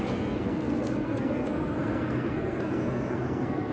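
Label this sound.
helicopter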